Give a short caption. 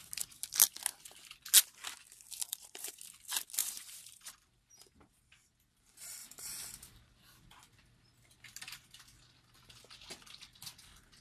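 Plastic shrink wrap being picked at and peeled off a CD box set.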